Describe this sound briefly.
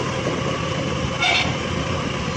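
Shibaura SD 2200 tractor's diesel engine running steadily as the tractor moves on steel cage wheels.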